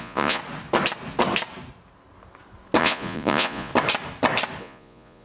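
Pneumatic nail gun firing nails through rough-sawn board siding into the framing: a quick run of about five sharp shots, a pause of about a second, then another run of about eight.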